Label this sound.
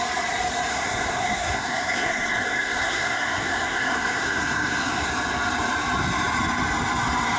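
steam train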